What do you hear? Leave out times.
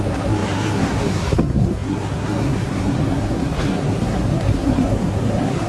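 Steady low drone of a motorboat engine out on the water, with wind gusting across the microphone in a few surges.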